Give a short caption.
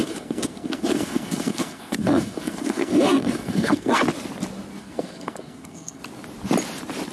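A nylon backpack being handled and packed: zips pulled, fabric and straps rustling, with scattered short knocks and clicks of gear and cable being moved.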